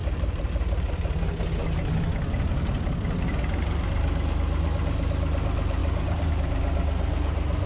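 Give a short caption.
UTB 445 tractor's diesel engine running steadily, heard from inside its cab.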